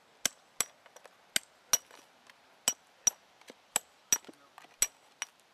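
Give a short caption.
Hand hammer knocking the layered casting mould off a freshly cast cannon.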